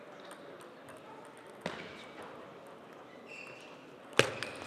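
Table tennis ball clicks in a quiet hall: a faint sharp tap about two seconds in, then a loud crack near the end as play starts.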